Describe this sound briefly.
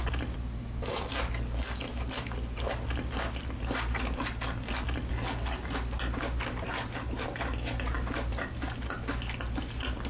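Close-miked eating sounds of thick-cut raw salmon and thinly sliced onion in cream sauce being chewed.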